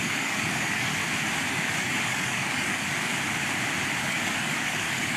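Floodwater pouring over the spillway of an overflowing reservoir dam, a steady, even rushing noise; the reservoir is full and spilling after heavy rain.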